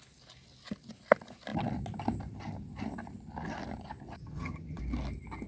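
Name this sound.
dough mixing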